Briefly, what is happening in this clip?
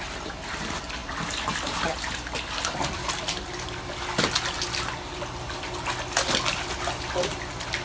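Shallow water in a plastic kiddie pool splashing and sloshing as labradoodle puppies wade and paw through it, in many small irregular splashes.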